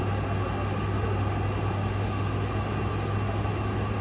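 Steady engine noise with a constant low hum under an even hiss, unchanging throughout.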